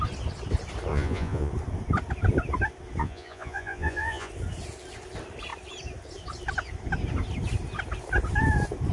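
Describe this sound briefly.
Small flock of chickens clucking, with many short, scattered calls over a low rumble.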